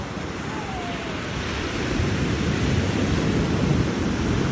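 Ocean surf breaking and washing up the beach, with wind buffeting the microphone; the rush of the surf swells about one and a half seconds in.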